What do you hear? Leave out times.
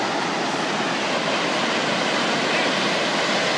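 Ocean surf breaking along an open beach: a steady, even rushing roar with no separate wave crashes standing out.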